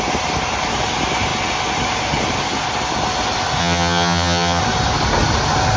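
Heavy-duty wrecker's diesel engine running, a steady rumble with a constant high whine over it, the rumble growing louder about three and a half seconds in.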